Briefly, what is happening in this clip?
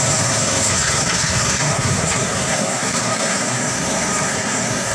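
Fried rice sizzling in a steel wok over a gas burner as it is stir-fried, a steady hiss throughout.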